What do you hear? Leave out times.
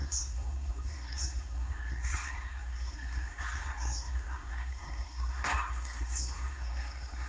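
Crows cawing on and off.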